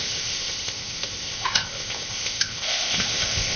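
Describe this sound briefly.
Scallions, garlic slices and dried red chillies sizzling in hot oil in a wok, stir-fried to bring out their aroma.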